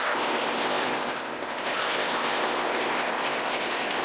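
Loud rushing noise that swells and ebbs, with one sharp crack about a quarter second in.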